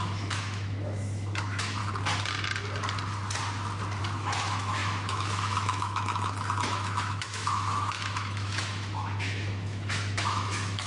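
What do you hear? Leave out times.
Backgammon checkers being picked up and set down on a wooden board: quick, irregular clicks and clacks throughout.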